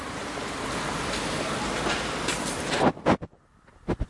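A steady rush of noise, then two sharp knocks a quarter-second apart about three seconds in from the phone being handled.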